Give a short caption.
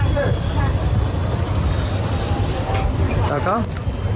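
Street traffic: a steady low rumble of passing vehicles, with people's voices chattering in the background.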